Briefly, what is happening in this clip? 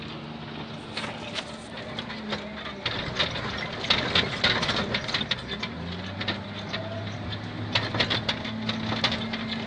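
Wheel loader's diesel engine running, heard from inside the cab as the machine drives, its pitch rising and falling a little.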